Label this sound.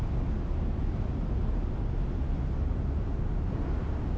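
ferry engine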